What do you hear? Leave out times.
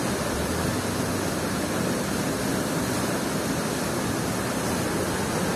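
Mountain waterfall: a steady, loud rush of water falling over rocks into a pool.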